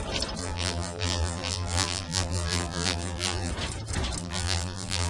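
Rapid, fairly regular mechanical clicking, several clicks a second like a ratchet or gears, over a steady low rumble.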